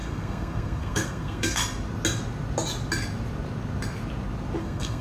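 A fork clinking and scraping against a plate while gathering noodles: a run of about eight short, sharp clicks.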